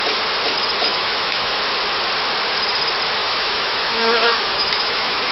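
Carpathian honeybees buzzing around an open hive, a steady hum with no break. About four seconds in, the buzzing briefly grows louder.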